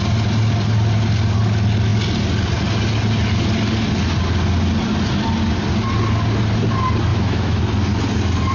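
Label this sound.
freight train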